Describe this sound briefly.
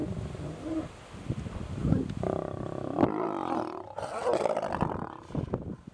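A mating pair of lions snarling and growling as copulation ends, with the male and the lioness both snarling open-mouthed.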